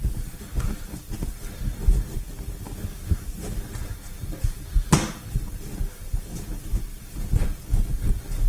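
Pastry dough being kneaded by hand on a wooden chopping board: repeated dull, irregular thumps as the palms press and push the dough into the board, with one sharper knock about halfway through.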